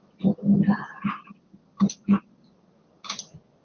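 Short, broken fragments of a person's voice, murmured half-words, with a couple of brief clicks about two and three seconds in.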